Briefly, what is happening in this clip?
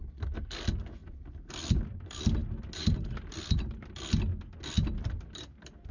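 Hand ratchet wrench clicking as it is swung back and forth, tightening the nut on a deck cleat's through-bolt from below the deck.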